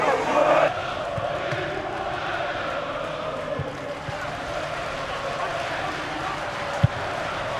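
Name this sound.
crowd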